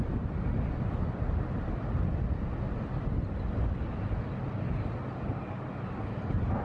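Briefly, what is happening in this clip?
Cargo ship's engine running steadily, with wind on the microphone.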